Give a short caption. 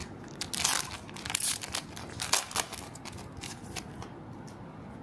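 Foil wrapper of a Pokémon TCG booster pack crinkling and crackling as it is torn open and pulled apart by hand.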